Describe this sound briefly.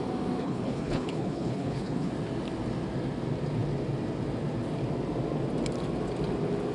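Car driving, heard from inside the cabin.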